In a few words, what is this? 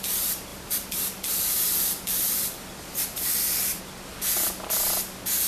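airbrush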